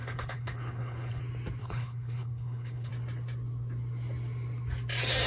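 Steady low hum in a quiet room, with a few faint ticks and a short burst of hiss near the end.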